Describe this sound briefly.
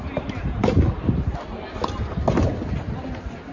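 Soft tennis rally.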